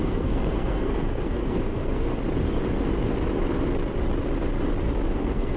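Motorcycle engine running steadily on the move, heard from the bike itself with heavy wind and road rumble on the microphone.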